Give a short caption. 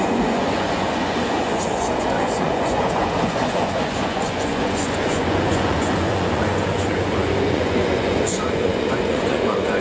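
A Class 66 diesel freight locomotive.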